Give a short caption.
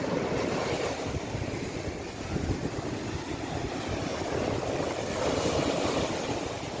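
Small sea waves breaking and washing up over a sandy shore.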